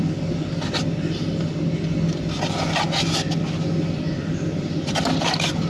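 Fingers handling a clear plastic blister pack on a cardboard backing card: faint rubbing and scratching, with a few light crackles of the plastic, growing into a denser run of crackles and clicks near the end.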